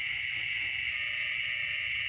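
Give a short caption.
Steady chirring chorus of night insects, crickets, in wet rice fields.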